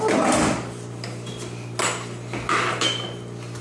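Plastic baby walker being pushed over a tile floor, its frame and tray clattering: a loud rush of rattling noise in the first second, then separate sharp knocks about two and three seconds in.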